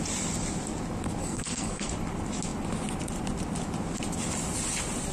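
Cat eating dry kibble from a ceramic bowl: faint, irregular little crunches and clicks as it chews.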